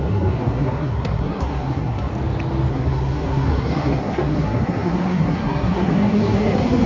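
Steady low rumble of background traffic noise, with a faint hum that rises slightly about four and a half seconds in and a few light clicks.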